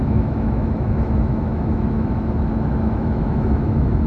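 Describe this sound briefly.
Electric locomotive hauling a passenger train out of the station, its machinery giving a steady hum.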